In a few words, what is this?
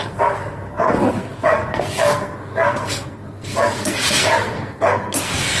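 steam mop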